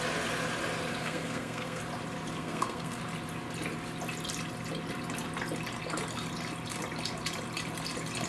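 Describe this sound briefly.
Chicken broth being poured into a stock pot of sautéed chicken and vegetables.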